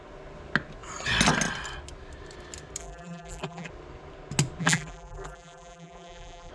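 Metal hand tools clicking and scraping on an aluminium carburetor body as needle-nose locking pliers work at a stuck throttle-plate screw. A short scrape comes about one and a half seconds in, and two sharp metallic knocks close together just before five seconds in.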